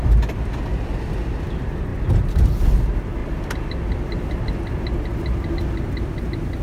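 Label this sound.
car interior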